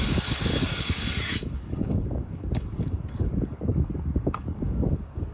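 Cordless drill running a quarter-inch twist bit through a plastic dash tray: a steady high whine that stops about one and a half seconds in as the bit breaks through and the trigger is released. A few sharp clicks follow.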